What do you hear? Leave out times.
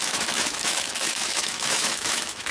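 Crinkling of a thin plastic bag of bunashimeji mushrooms being handled.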